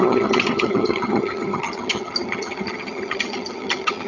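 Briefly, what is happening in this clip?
Bosch stand mixer running, its beaters churning a stiff powdered-sugar candy dough: a steady motor hum with a constant light clicking rattle.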